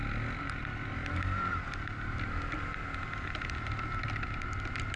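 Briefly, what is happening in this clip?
Quad bike (ATV) engine running steadily under way over a muddy track, with a steady high whine above the engine note and scattered sharp ticks throughout.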